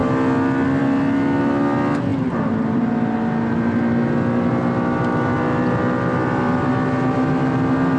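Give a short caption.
Honda Civic Si's 2.0-litre i-VTEC four-cylinder engine under full-throttle acceleration, heard from inside the cabin. The engine note climbs steadily, with two upshifts.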